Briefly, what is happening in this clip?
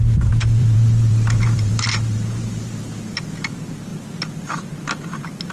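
Irregular small plastic clicks and clacks as a red fox noses and slides the plastic rods of an interactive dog treat puzzle.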